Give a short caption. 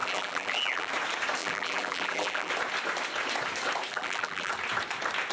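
Audience applauding: dense, steady clapping from a crowd.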